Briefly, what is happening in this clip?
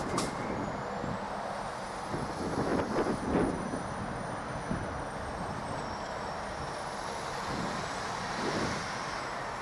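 Double-stack intermodal freight train rolling away on curved track: steady noise of wheels on rail.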